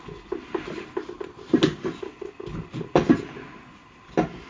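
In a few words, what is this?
electric drill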